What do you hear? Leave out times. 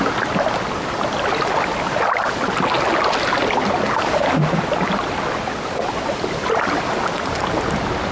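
Small sea waves lapping against a shoreline rock: soft, irregular splashes and gurgles over a steady wash of water.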